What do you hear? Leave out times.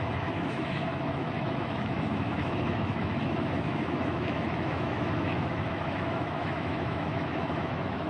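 Tractor-trailer's diesel engine running at low speed while the rig is backed toward a loading dock, heard from the cab with the driver's window open.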